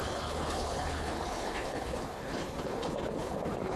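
Street noise with a steady low rumble, then the rattle of a hand trolley's small wheels rolling over the pavement, growing louder over the last second and a half as it comes up.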